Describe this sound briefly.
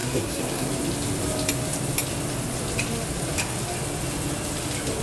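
Food sizzling steadily on a teppanyaki iron griddle, with a few sharp taps of metal spatulas on the plate.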